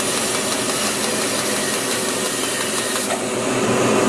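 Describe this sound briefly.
Bandsaw running steadily while its blade crosscuts a wooden 2x4 into blocks.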